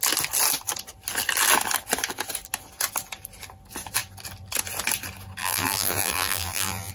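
A baseball card pack wrapper being torn open and crinkled by hand, in a series of irregular crackly tears and rustles.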